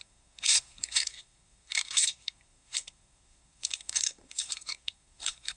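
Metal gun parts being handled: irregular clusters of sharp clicks and short scraping rattles, separated by brief silences.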